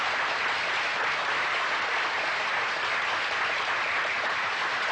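Audience applauding, a steady, loud wash of clapping.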